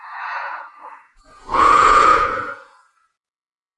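A person breathing in audibly, then a louder, longer sigh about two seconds in.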